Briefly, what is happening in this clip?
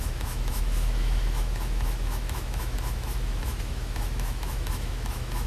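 Graphite pencil hatching on sketchbook paper: rapid, closely repeated short scratchy strokes as curved shading lines are laid down with a pencil going dull, over a steady low hum.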